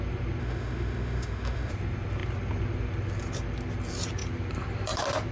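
Steel craft scissors trimming jute rope: faint snips, then a brief, loud burst of scissor noise about four and a half seconds in, over a low steady hum.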